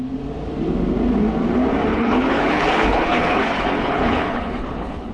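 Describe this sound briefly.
Audi RS6 Avant Performance twin-turbo V8 with an Akrapovic cat-back exhaust accelerating hard in a road tunnel, the engine note climbing in pitch. There are two pulls.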